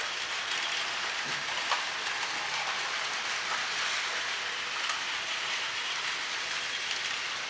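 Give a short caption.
Several battery-powered Plarail toy trains running on plastic track.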